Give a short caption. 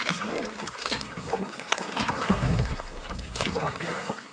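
Canoe being paddled.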